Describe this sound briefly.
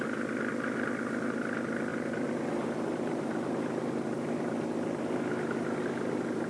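Cabin cruiser's inboard engine running steadily under way.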